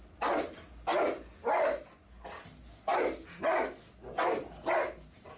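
Boxer dog barking repeatedly at puffs of smoke from a smoke machine: about eight loud barks, some coming in quick pairs.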